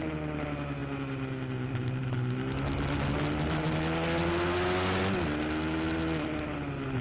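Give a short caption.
Mini supermoto race bike's engine heard onboard at racing speed, its note repeatedly climbing under throttle and falling away when the rider brakes and shifts down for corners. Wind rushes steadily over the microphone.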